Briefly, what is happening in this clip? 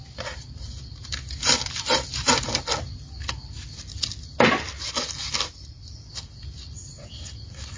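Kitchen knife chopping on a wooden cutting board.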